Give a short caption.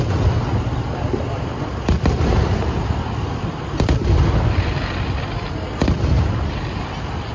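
Aerial fireworks shells bursting at a distance: about seven sharp booms at uneven intervals, two of them coming as quick pairs, over a steady low rumble.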